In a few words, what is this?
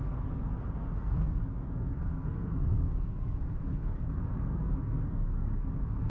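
car interior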